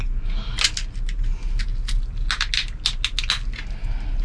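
Cooked brown crab shell cracking and snapping as the leg knuckles are broken out of the body by hand: a run of sharp, irregular cracks and crunches.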